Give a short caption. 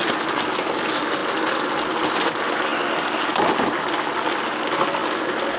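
Stir-fry of noodles and vegetables sizzling steadily in a wok over high heat, with a wooden utensil knocking and scraping against the pan as it is stirred.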